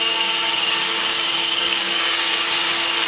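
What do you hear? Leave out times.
Electric RC helicopter, a stretched T-Rex 500 in a 600-size AS350 scale fuselage, hovering: a steady high whine from the motor and drivetrain over the rush of the rotor blades, holding one pitch throughout.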